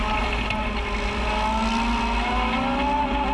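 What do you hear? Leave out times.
Side-by-side UTV engine running under way on a dirt trail.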